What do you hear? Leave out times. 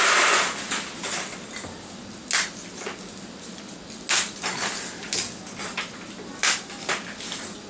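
Chopped charcoal tipped from a metal tray onto a wooden-framed sieve screen, rattling in bursts.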